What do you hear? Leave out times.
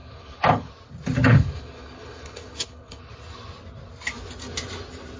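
Metal sink drain parts being unscrewed and worked loose by hand under a basin: rubbing, scraping and clunking, with a few sharp knocks.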